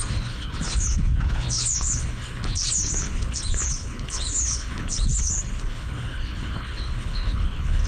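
A small songbird chirping: a quick run of high, downward-sliding chirps lasting about four seconds, starting about a second in. A couple of dull low thumps sound underneath.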